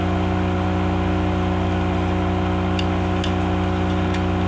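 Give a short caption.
Steady low electrical hum, with a few faint scattered clicks and taps from a plastic CD case and discs being handled.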